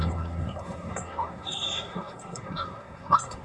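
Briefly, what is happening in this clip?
Small songbirds chirping and chipping at feeders: short, sharp, high calls, scattered and repeated throughout, some in quick falling runs.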